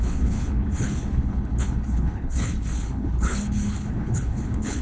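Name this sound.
colored pencil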